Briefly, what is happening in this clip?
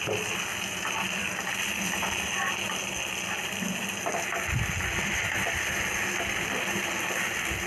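Tandoori-marinated chicken frying in butter in a pan, a low steady sizzle with a few light clicks and scrapes of a metal spatula.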